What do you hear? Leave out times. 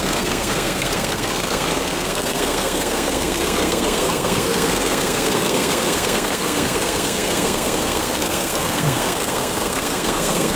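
Heavy thunderstorm rain pelting a car's roof and windows, a steady hiss heard from inside the cabin.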